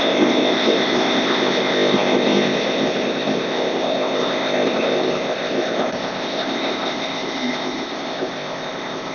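MN-80 lathe running under cut as the tool turns a metric 1:20 taper on a metal collet-chuck blank: a steady machine hum and cutting noise with a constant high whine.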